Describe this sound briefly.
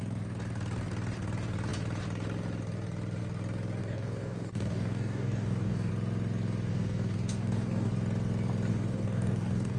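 Zero-turn lawnmower's engine running steadily as the mower drives along under load, its note shifting abruptly a few times.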